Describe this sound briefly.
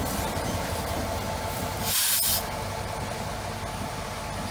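EMD MP15DC switcher locomotive rolling slowly past, its diesel engine running with a deep rumble over the sound of its wheels on the rails, slowly fading as it pulls away.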